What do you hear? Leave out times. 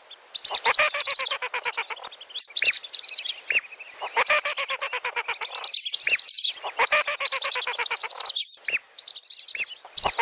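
A flock of whistling ducks calling.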